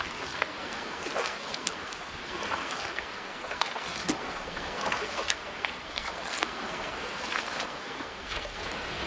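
Lake water lapping and splashing against the hull of a kayak under way: a steady wash dotted with many small splashes and drips.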